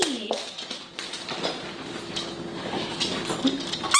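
Light taps and knocks of items being handled in an open suitcase on a wooden floor. Near the end comes a short, high, steady squeak.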